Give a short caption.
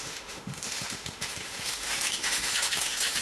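Small plastic toy pieces clicking and rattling as they are handled and set down on a table, in a run of light, irregular taps.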